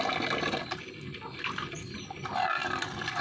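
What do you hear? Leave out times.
Old toothbrush scrubbing wet algae off tiles, in stop-start bursts of wet brushing with short pauses between.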